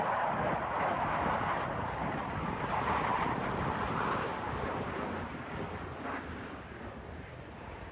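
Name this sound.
jet aircraft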